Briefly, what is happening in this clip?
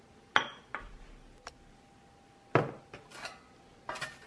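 Scattered knocks and clinks of a stainless steel tray being handled on a stone countertop, with eggs tapped and cracked into it.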